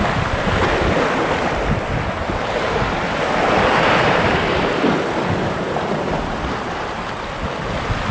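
Sea waves washing against the shore, with wind buffeting the microphone. About halfway through, one wave swells up louder and washes in.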